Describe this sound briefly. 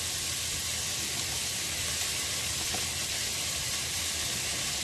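Chopped beef offal for papaitan goes into a hot pan with sautéed garlic, onion and ginger.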